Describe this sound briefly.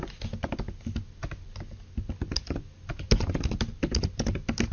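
Typing on a computer keyboard: irregular runs of quick keystrokes broken by short pauses.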